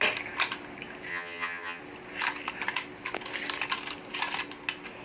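Light plastic clicks and clacks from a toy boxing glove on an extending plastic scissor arm as it is pushed out and handled, with one sharper clack under half a second in.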